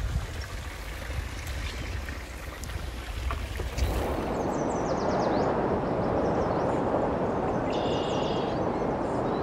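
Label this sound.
stream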